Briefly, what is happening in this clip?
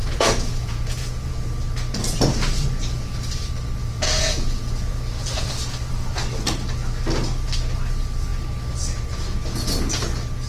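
Classroom room tone: a steady low electrical hum with a thin steady high tone, broken by scattered small knocks and clicks of desks, chairs and papers.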